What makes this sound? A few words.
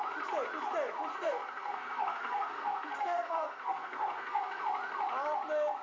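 siren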